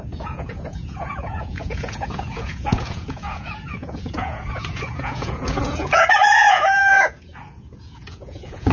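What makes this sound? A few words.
rooster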